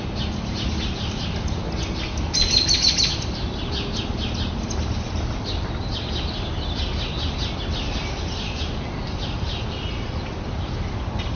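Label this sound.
bird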